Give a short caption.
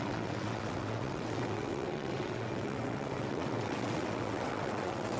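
Motorboat engines running through the inlet over the wash of waves, with wind on the microphone.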